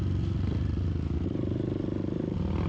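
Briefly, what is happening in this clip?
Dirt bike engine running under way, the revs rising and falling with the throttle, with clatter from the bike over rough trail ground.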